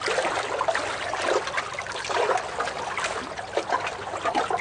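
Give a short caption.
Small waves lapping against the hull of a wooden rowing boat.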